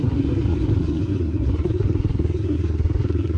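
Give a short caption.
Sport quad (ATV) engine running loud under throttle.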